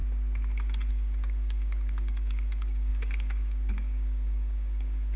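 Computer keyboard typing: irregular, quick keystroke clicks. Under it runs a steady low electrical hum, the loudest part of the sound.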